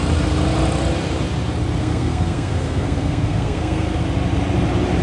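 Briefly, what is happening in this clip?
A line of cars, several of them small vintage cars, driving past one after another and pulling away through a junction, their engine notes rising and falling as each one passes.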